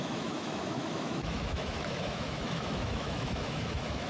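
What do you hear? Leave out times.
Rushing river water, a steady noise.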